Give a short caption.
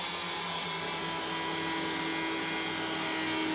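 Angle grinder with a thin cut-off disc cutting a slot through a diesel heater's sheet-metal cover, running steadily under load.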